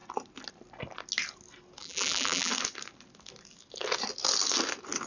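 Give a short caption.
Close-miked crunching and chewing of breaded sweet potato cheese sticks: a steady patter of small crunches.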